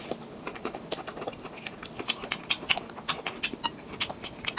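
Close-miked eating of noodles: irregular wet mouth clicks and smacks of chewing, with a short slurp just after the start. A sharper, ringing click comes near four seconds.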